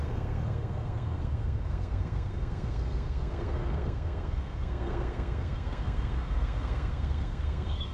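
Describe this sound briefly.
Road noise from a car driving on a wet highway: a steady low rumble with tyre hiss.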